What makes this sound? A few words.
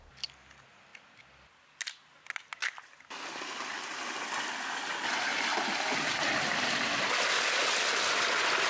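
egg cracking, water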